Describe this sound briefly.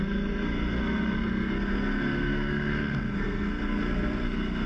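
BMW R1200GS motorcycle's flat-twin engine running under way, heard from on board with steady wind and road noise. The engine note drops a few times as the rider rolls off the throttle.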